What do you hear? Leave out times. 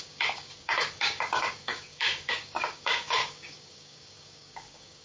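A ceramic bowl and utensil clinking and scraping against a stainless steel pot as tomato sauce is emptied into it: scattered clinks.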